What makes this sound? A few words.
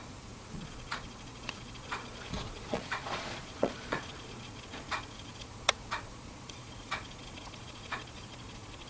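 clock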